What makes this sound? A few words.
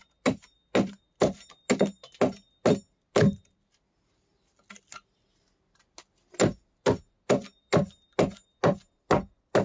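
wood striking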